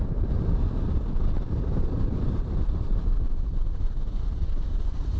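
Steady rush of wind and road noise on the microphone of a camera riding on a moving Hero Xpulse 200 4V motorcycle travelling along a wet road.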